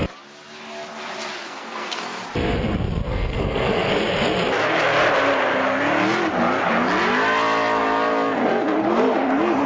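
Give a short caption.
Ford Mustang RTR drift car's engine revving up and down hard through drifts, with tyre squeal. The sound jumps from shot to shot.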